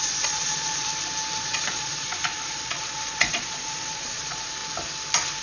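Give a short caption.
Prawns sizzling in a bubbling soy-and-sugar sauce in a frying pan, a steady hiss. Chopsticks click against the pan now and then as the prawns are turned.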